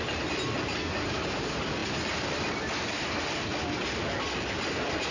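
Freight cars rolling past at close range: their steel wheels run on the rail in a steady, continuous clatter.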